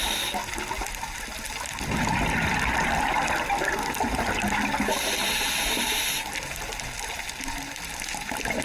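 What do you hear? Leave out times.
Scuba diver breathing through a regulator underwater.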